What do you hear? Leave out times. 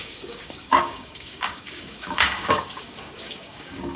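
Water running from a tap into a basin.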